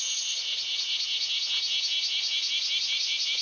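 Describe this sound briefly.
Cicadas singing in a high, fast-pulsing chorus.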